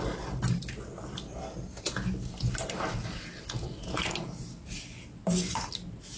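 Silicone spatula stirring thick lamb curry in a pot: faint wet squelching and slopping of the gravy, with a few sharper knocks, the loudest about four and five and a half seconds in.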